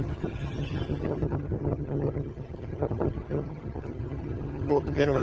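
Low rumble of a moving vehicle with wind buffeting the microphone, under indistinct voices; a man starts speaking clearly about four and a half seconds in.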